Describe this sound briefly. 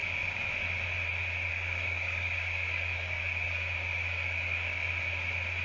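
Air Tractor 402B's Pratt & Whitney PT6A turboprop engine and propeller at takeoff and climb power, heard from inside the cockpit: a steady high turbine whine over a deep propeller drone.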